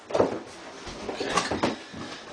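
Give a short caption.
A large cardboard box being handled and opened.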